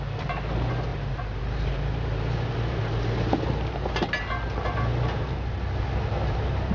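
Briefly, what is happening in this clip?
Off-road SUV engine running at low revs as it crawls over boulders, with a few sharp metallic clinks and knocks, a couple of them ringing briefly.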